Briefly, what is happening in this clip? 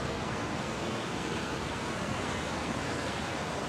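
Steady traffic noise of vehicles on a slushy, snow-covered street.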